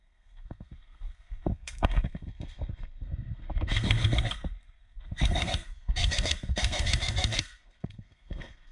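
Airsoft rifle firing on full auto in several bursts of rapid clacks. The longest bursts run about a second each, between about three and a half and seven and a half seconds in.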